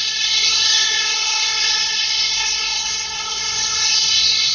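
Tiny model-aircraft engine running flat out, a high-pitched, steady buzz whose pitch wavers slightly, as it pulls a person round on a pivoting seat.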